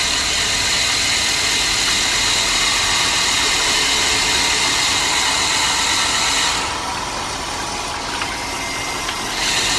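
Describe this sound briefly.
LEGO Technic 8043 excavator's electric motors whirring as they drive its linear actuators and gears. The whine stops and restarts several times and shifts in pitch as different functions run.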